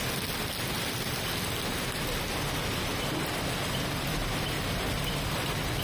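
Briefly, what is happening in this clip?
Heavy rain pouring steadily onto paving.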